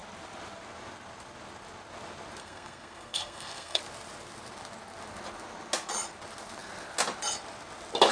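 Mushroom sauce simmering in a wok with a low sizzle, while a metal ladle clinks against the wok and seasoning containers several times. The sizzle grows louder near the end as the sauce is stirred.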